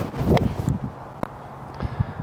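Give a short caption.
Titleist T150 steel iron striking a golf ball off fairway turf.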